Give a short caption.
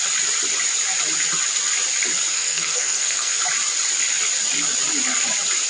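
Stream water flowing steadily, with a continuous high insect drone above it.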